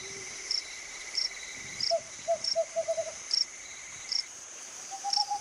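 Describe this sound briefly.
Owl hooting.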